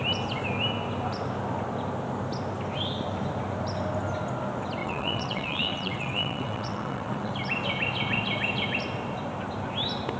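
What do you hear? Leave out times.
Small birds calling.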